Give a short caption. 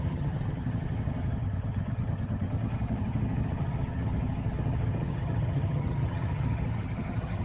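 Duck boat's surface-drive mud motor running steadily under way.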